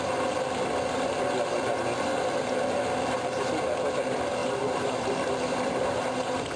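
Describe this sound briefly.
Bianco 330SA metal-cutting band saw running steadily, its blade cutting through a square steel tube; a constant machine hum with a few steady tones over the grinding noise of the cut.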